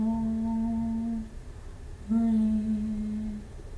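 A woman humming a slow tune in two long held notes, each over a second, with a short gap between them.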